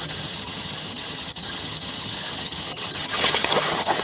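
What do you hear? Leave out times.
Steady high-pitched chorus of insects in the grass at dusk.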